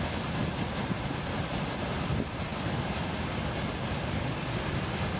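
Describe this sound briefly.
A long freight train of hopper and tank wagons rolling past behind a VL80S electric locomotive: a steady rumble and clatter of steel wheels on the rails.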